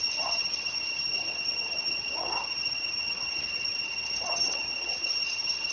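A steady, high-pitched insect drone in tropical forest, with three faint short calls about two seconds apart from a buffy fish owl.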